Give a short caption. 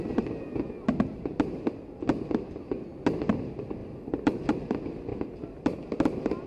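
Fireworks display.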